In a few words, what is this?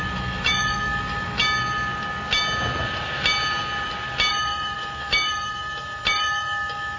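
bell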